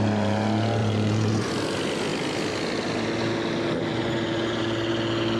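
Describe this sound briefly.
Tractor engines running as a column of tractors drives past.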